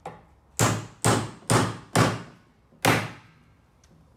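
Hammer driving a nail through recycled deck boards: one light setting tap, then five hard blows about half a second apart, with a slightly longer pause before the last.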